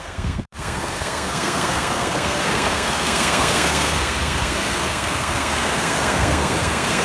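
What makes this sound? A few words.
ocean waves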